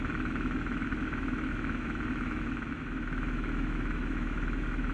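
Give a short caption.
Single-engine light aircraft's piston engine and propeller heard from inside the cockpit during takeoff and climb-out, a loud continuous drone.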